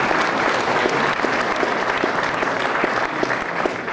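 Audience applauding in a hall, a dense steady patter of many hands clapping that thins out near the end.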